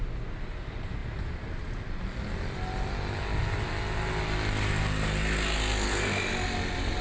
聚盛里, Zhongshan District - small streets
walking in the small streets, Environmental sounds, Traffic Sound, Binaural recordings, Zoom H4n+ Soundman OKM II